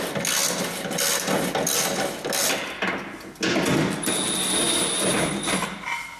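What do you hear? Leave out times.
A ratchet wrench clicking in quick runs as drive shaft bolts are undone.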